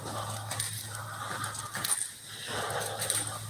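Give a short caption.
Footsteps and small clicks and taps on a hard tile floor, echoing in a stone mausoleum corridor, at irregular moments over a steady low hum.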